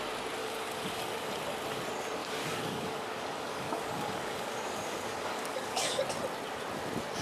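Steady outdoor background noise with a faint steady hum, and a brief sharp sound about six seconds in.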